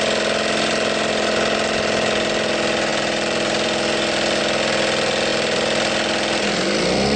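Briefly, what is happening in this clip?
Small 1963 Johnson 5 1/2 hp two-cylinder two-stroke outboard running.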